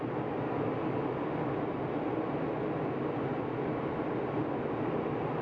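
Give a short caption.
Steady cabin noise of a jet airliner in flight, the engines and rushing air heard from inside the cabin as an even, unbroken drone.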